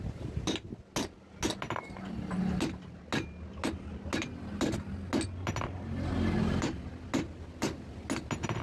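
Hand hammer striking a red-hot iron adze (bashula) blade held in tongs on an anvil block, forging it back into shape. The blows are sharp and come roughly two a second.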